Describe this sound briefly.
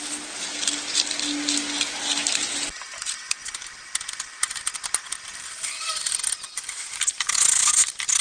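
Hand tools working on a car's coil-spring strut and its spring compressors: a run of metal scrapes, rasps and clicks.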